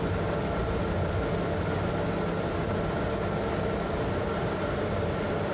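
Laser marking machine running as it engraves a stainless steel plate: a steady, even hum with a few constant tones.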